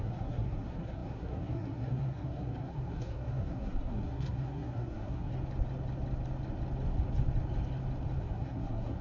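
Engine of a truck-mounted borewell drilling rig running steadily, with a few sharp knocks, the loudest about three and a half seconds in.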